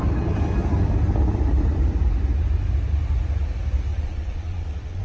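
Dubai Fountain water jets rushing and their spray falling back onto the lake, over a deep steady rumble that eases a little near the end.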